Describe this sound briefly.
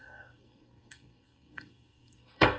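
Sounds of eating fried chicken wings at a table: a few small wet clicks and smacks.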